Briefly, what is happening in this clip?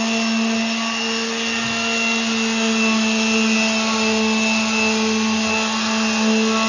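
Corded electric hand sander running at a steady speed with an even hum and hiss as its pad is worked back and forth across bare hardwood floorboards.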